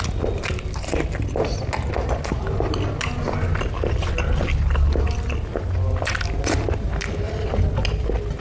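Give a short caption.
Close-miked chewing of soft boiled pumpkin, with many sharp wet mouth clicks and smacks over a low steady hum.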